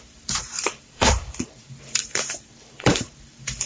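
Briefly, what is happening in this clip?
Paperback books being handled and shifted about: covers sliding and rustling, with a few sharp knocks spread irregularly through.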